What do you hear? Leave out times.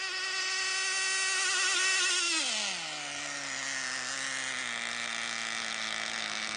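Small .12-size two-stroke glow engine of an RC rigger hydroplane running at full throttle, a high, slightly wavering whine that grows louder.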